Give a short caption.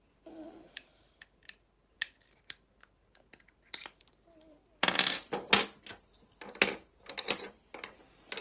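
Small hard plastic Playmobil parts clicking and clattering as they are handled, shuffled and snapped together.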